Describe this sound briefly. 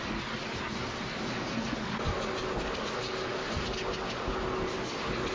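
High-velocity pet dryer blowing air through its hose and nozzle onto a thick double coat: a steady rushing hiss with a steady hum.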